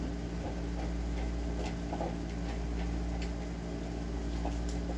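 Room tone: a steady low hum, with a few faint, irregular ticks scattered through it.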